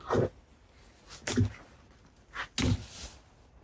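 Three sharp cracks, one about a third of a second in, one near the middle and one near the end, from hand cutters biting through dry pine deadwood as a jin is shortened. The last crack is the loudest.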